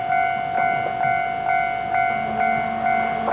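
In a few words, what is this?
train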